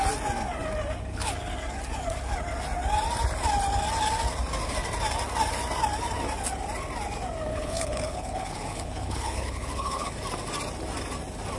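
Electric motor and gearbox whine of a 1/10-scale RC rock crawler, wavering up and down in pitch as the throttle is worked, with a few sharp clicks.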